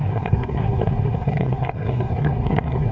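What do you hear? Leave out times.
Piper PA-18 floatplane's piston engine and propeller droning steadily in cruise flight, with wind rushing over the outside-mounted camera.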